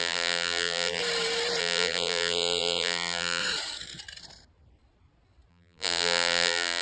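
Angle grinder running with a steady whine and grinding hiss as a small steel plate held in pliers is pressed to the disc to strip its paint. About three and a half seconds in, it winds down and falls quiet, then starts again abruptly about two seconds later.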